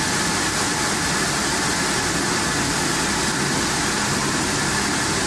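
French fry production line running: a steady machinery hum with a constant rushing noise from the bubbling water tank and conveyors, unchanging throughout, with a faint high steady tone in it.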